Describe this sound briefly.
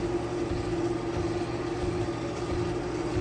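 Belarus tractor's diesel engine running steadily on the move, heard from inside the cab: a constant low rumble with a steady droning tone over it.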